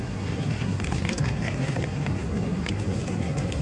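Two cats, a tortoiseshell and a calico, crunching dry kibble from a plastic tub: a dense, irregular patter of small crisp clicks over a low steady rumble.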